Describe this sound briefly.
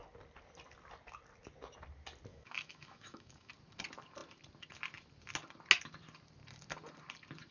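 Close-miked chewing of a mouthful of rice and curry eaten by hand.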